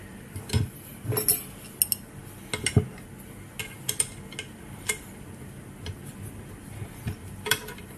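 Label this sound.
hand tools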